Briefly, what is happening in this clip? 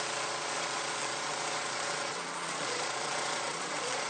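Pressure washer running while it sprays water into a car's engine compartment: a steady motor-and-pump hum under a loud hiss of spray. The hum's pitch shifts slightly a few times.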